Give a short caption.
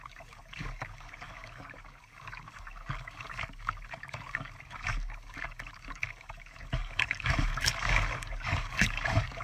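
Creek water rushing and splashing against a kayak's bow close to the microphone as it runs through choppy riffles, swelling into louder bouts of splashing several times.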